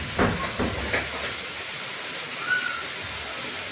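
Steady medium monsoon rain, an even hiss, with a few low thumps and a rumble about half a second to one and a half seconds in, and a brief high tone just under three seconds in.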